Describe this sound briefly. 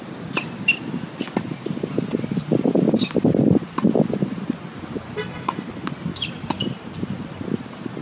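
Tennis rally on an outdoor hard court.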